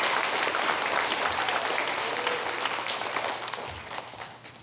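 Applause from a crowd: many hands clapping together, dying away near the end.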